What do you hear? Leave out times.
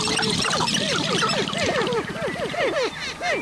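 Several male sharp-tailed grouse calling as they dance on a lek: a chorus of short clucking, cackling notes.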